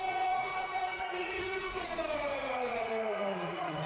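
A long drawn-out shout over the hall's crowd noise. The voice holds one pitch for about a second, then slides steadily down in pitch over the last two seconds.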